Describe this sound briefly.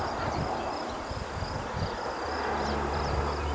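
Crickets chirping in a steady, high-pitched pulsing trill over a constant outdoor hiss.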